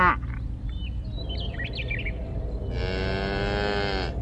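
A cow mooing: the end of one call at the start, then one long call about three seconds in that drops in pitch as it ends.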